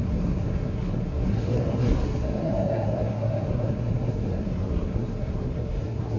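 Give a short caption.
Inside a moving city bus: steady low engine and road rumble.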